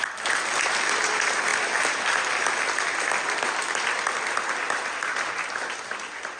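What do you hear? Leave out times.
A large audience of schoolchildren applauding. A few scattered claps come first.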